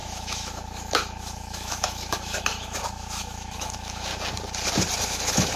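Cardboard laptop box being opened by hand: flaps and tab pulled up and handled, with scattered taps and knocks and a rustling, scraping cardboard noise that grows louder near the end.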